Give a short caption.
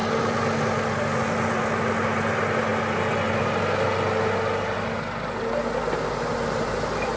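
Diesel engines of a Caterpillar hydraulic excavator and a dump truck running steadily while the excavator digs and loads soil, the engine note shifting a few times. There are a few short sharp knocks along the way.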